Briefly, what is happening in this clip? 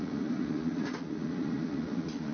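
Blacksmith's hand hammer striking red-hot 12 mm square steel on an anvil while shaping a forged hook.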